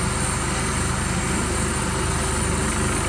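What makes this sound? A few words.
helicopter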